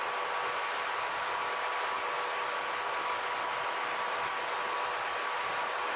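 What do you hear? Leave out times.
Steady background hiss with a faint, even hum underneath. It does not change and has no clicks or other events in it.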